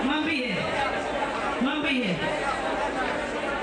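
A congregation praying aloud all at once, many voices overlapping into a continuous babble in a large hall. One louder voice cries out above the rest twice.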